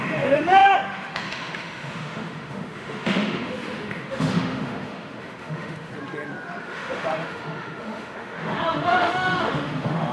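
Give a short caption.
Spectators at a youth ice hockey game shouting and calling out over the play, with scattered knocks of sticks and puck against the boards and ice.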